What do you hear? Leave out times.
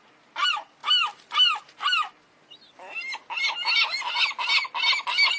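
Gull calling.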